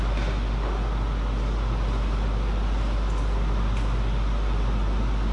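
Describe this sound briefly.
Steady low hum of the playing hall's background, with scattered light clicks and knocks.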